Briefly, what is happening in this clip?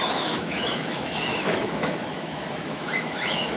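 R/C monster truck driving around on a concrete floor, with many short, high-pitched rising whines as it speeds up and turns.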